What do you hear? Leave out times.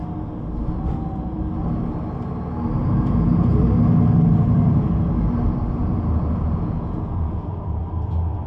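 Solaris Urbino 18 III articulated bus heard from inside the passenger compartment.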